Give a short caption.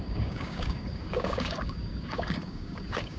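Muddy water sloshing as a person wades through a flooded rice paddy, dragging a wooden leveling plank on a rope through the mud, with a few sharp clicks along the way. A steady thin high-pitched whine sits under it.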